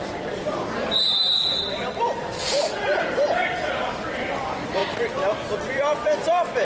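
Coaches and spectators shouting indistinct words across a gymnasium during a wrestling bout, with a brief high-pitched tone about a second in.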